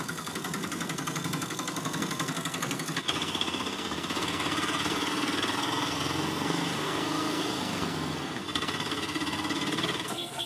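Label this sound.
engine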